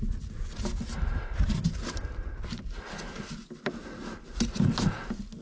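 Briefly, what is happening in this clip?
Irregular knocks, taps and scraping as new air filter elements are handled and pushed into a tractor's air filter housing.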